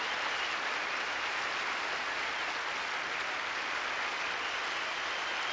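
A large theatre audience applauding steadily, a dense, even clapping that holds at one level throughout.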